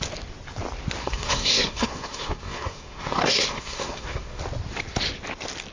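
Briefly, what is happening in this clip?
Footsteps crunching through dry grass and fallen leaves, uneven steps with a rustle of brush between them.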